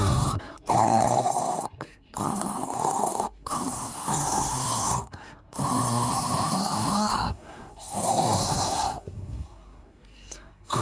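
Loud snoring in long drawn snores, about six of them, each a second or so long with short breaks between.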